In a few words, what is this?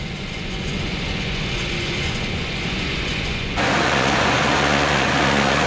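engine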